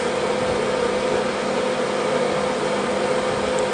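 A steady mechanical hum with a held tone, and a faint small click near the end.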